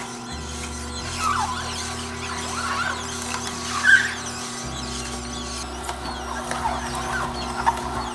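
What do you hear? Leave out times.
Electric juicer running with a steady motor hum as apples are pressed through it, with short squeaks and creaks from the fruit in the mechanism.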